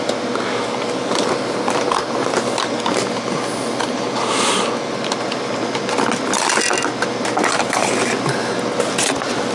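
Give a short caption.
Plastic battery-compartment cover of a Tandberg TP-41 transistor radio being handled and slid open.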